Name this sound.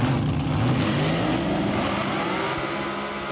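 dragster engine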